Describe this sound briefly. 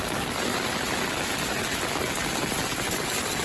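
Heavy downpour from a sudden thunderstorm, with rain pouring onto a wet street. It makes a steady, dense hiss full of fine drop patter.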